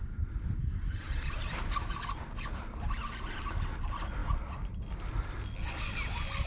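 Drag of a Shimano Ci4+ 1000 spinning reel buzzing as a hooked fish pulls line off, strongest over the last two seconds. Wind buffets the microphone throughout.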